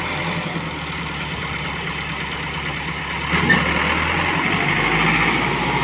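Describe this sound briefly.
Massey Ferguson 385 tractor's four-cylinder diesel engine running while its hydraulics tip the brick-loaded trolley.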